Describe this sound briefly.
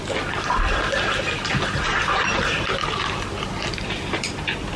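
Close-up eating sounds.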